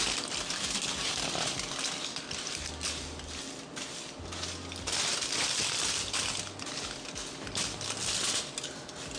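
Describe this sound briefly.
Aluminium hair foil crinkling and rustling as it is handled and folded around hair sections, a dense run of quick crackles that comes and goes in stretches.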